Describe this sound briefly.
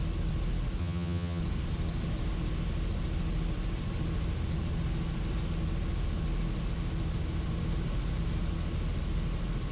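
Helicopter in flight: a steady, loud drone of engine and rotor, with a faint high whine above it.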